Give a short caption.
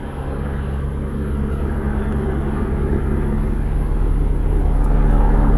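Jet aircraft approaching overhead, its low engine rumble growing steadily louder.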